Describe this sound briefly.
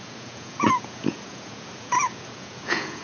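Puppy whimpering: a series of about six short, high-pitched whines with falling pitch, faint and spaced out, the sound of a puppy upset at meeting a cat.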